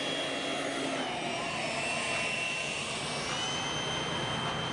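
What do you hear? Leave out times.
Radio-controlled F-15 model jet's engines whining as it taxis.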